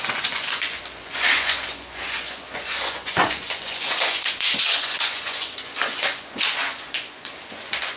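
A disposable syringe's plastic and paper wrapper being torn open and handled: an irregular run of crinkles and small clicks, loudest about four and a half seconds in.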